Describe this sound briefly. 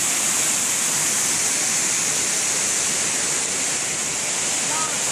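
Steady rushing roar of water pouring over a cascading waterfall.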